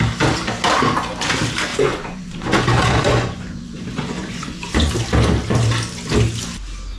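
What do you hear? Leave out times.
Dishes being washed by hand at a kitchen sink: the tap runs in several spells while plastic jugs and cups clatter and are scrubbed.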